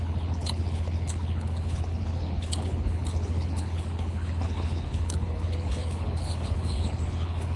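Close-up mouth sounds of a person chewing a mouthful of rice, with scattered short wet clicks and lip smacks, over a steady low hum.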